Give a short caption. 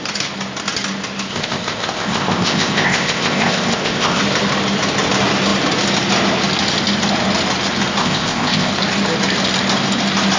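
Ten-head rotary screw capping machine running: a steady motor hum under fast, dense clicking and clattering.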